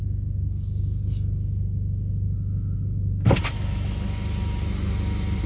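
The 1.6-litre turbocharged four-cylinder of a Hyundai Elantra GT Sport runs steadily through an aFe axle-back exhaust, with only one exhaust tip fitted. A little past halfway there is a single sharp knock, and after it a wider rush of noise joins the engine.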